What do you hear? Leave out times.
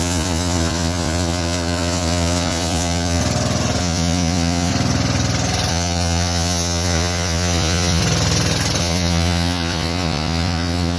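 Engine of a small motorized outrigger fishing boat running steadily at a constant speed while under way.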